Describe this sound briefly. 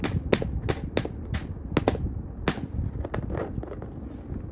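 Scalpel blade cutting and shaving bits off the hard plastic collar of an action figure.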